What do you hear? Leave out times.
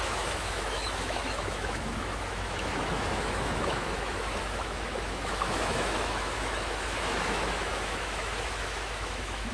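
Sea waves breaking and washing on a shore.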